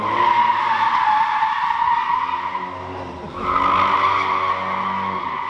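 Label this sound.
tire squeal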